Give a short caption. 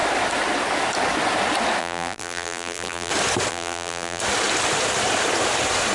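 Steady rush of running water, with scattered light clicks and taps.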